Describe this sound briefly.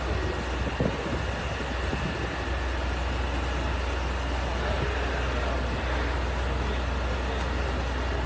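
Fire engine's engine running steadily nearby, a constant low drone.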